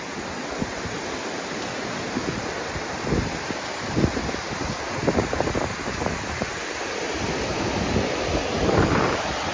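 Wind blowing on the microphone with irregular low buffeting thumps, over a steady wash of sea surf.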